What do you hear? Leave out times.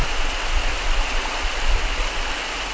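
Mountain trout stream running over rocks: a steady hiss of moving water.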